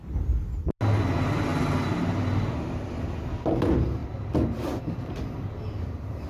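Handling noise on a wooden table: two sharp knocks, about three and a half and four and a half seconds in, as things are set down on the tabletop the camera rests on, the first the louder. Under them runs a steady rushing background noise.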